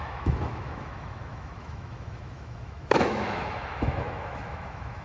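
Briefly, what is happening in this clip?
Tennis serves.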